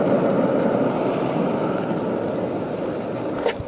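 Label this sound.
skateboard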